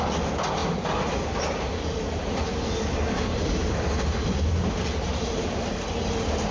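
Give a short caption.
Norfolk Southern intermodal freight train's container and trailer cars rolling over a steel deck girder bridge, a steady rumble broken by irregular clicks and clacks as the wheels pass the rail joints.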